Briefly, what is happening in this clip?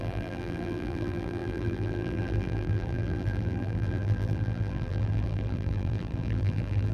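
Tarpaulin-covered freight wagons rolling past on a curve: a steady low rumble of wheels on rail, with thin wheel squeals coming and going.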